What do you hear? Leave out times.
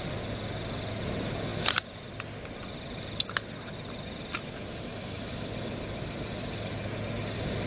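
Open-field night ambience: a steady low rumble and hum, with a faint high chirp repeating in short runs of four or five pulses, and a few sharp clicks.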